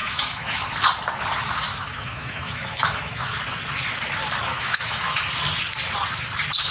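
A continuous high-pitched insect drone that wavers down and up in pitch about once a second, with a few short sharp chirps over it.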